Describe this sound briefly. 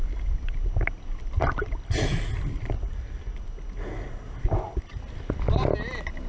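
Water splashing and sloshing against a diver and an inflatable boat as a speared ray is handed up over the side, heard from a camera at the waterline. There are irregular splashes.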